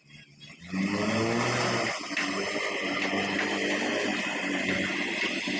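JCB backhoe loader's diesel engine revving up about a second in as the machine drives off, then running steadily under load, with a few short sharp clanks.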